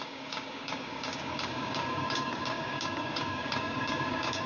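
Portable diesel air heater running on its first start-up: the fuel dosing pump ticks about three times a second over the steady hum of the blower fan, which grows louder about one and a half seconds in.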